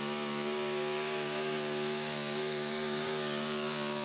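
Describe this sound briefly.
Pro Stock 4x4 pulling truck's big-block V8, a 510-cubic-inch engine on a single four-barrel carburetor, at full throttle while dragging a weight-transfer sled.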